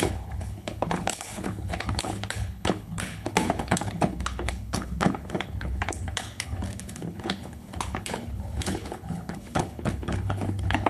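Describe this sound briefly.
Clear plastic toy packaging crinkling and crackling as hands handle and open it.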